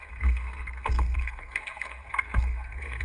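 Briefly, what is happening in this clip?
Wind buffeting a camera microphone on a sailboat's bow.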